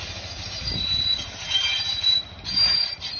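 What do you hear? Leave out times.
Steel wheels of a vintage electric interurban trolley car squealing as it rounds a curve.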